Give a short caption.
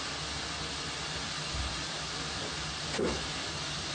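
Festival dumplings deep-frying in vegetable oil in a stainless steel pot.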